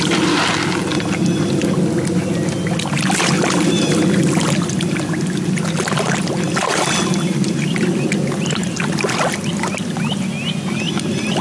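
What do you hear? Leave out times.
Water sloshing and splashing steadily, broken by a handful of sharper splashes.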